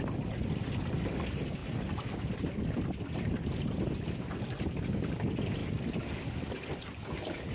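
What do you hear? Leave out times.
Wind buffeting the microphone as a small aluminum boat moves across a lake, with water washing along the hull.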